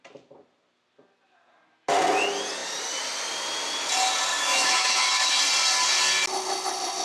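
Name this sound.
circular saw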